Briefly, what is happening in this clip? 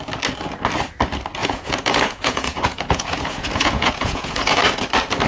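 Fingers prying and tearing open a perforated cardboard advent calendar door: irregular crinkling and small tearing crackles.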